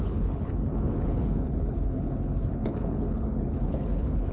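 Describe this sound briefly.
A boat's engine running steadily, a constant low hum, with a few faint brief clicks.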